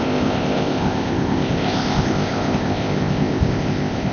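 Breaking ocean surf with wind buffeting the microphone, a steady low rushing noise. A brief higher hiss rises about two seconds in.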